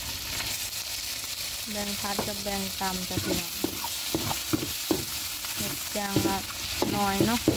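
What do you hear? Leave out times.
Hot oil sizzling steadily in an aluminium wok while a metal spatula scrapes and knocks against the pan, stir-frying freshwater mussels with chilli and garlic.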